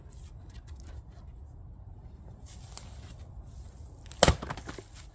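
A 5 lb splitting axe strikes a red oak round on a chopping block once, a single sharp chop about three-quarters of the way in, followed by a few smaller knocks. Fainter knocks and rustles come before the strike.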